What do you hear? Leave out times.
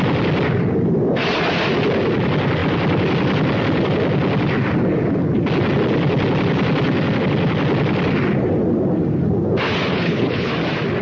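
Machine-gun fire and explosions of a fighter's strafing attack.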